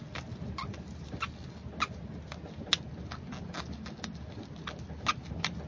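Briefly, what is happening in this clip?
Budgerigars giving soft, short chirps and clicks at irregular intervals, about a dozen in all, while the male is mounted on the female in mating.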